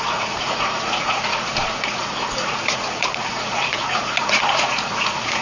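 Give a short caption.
A puppy and a kitten play-fighting on carpet: scattered soft taps, scuffles and small clicks from paws, claws and mouthing. A few sharper clicks stand out.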